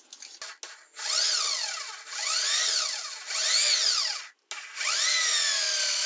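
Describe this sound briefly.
Corded electric drill pre-drilling pilot holes into the edge of a plywood panel.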